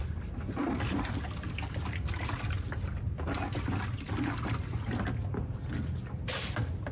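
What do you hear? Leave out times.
Water poured from one plastic bucket into another, trickling and splashing onto wet concrete, with several sharp knocks from the buckets being handled.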